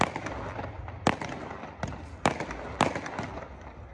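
Fireworks display: sharp bangs of bursting shells, about six in four seconds at uneven spacing, with steady background noise between them.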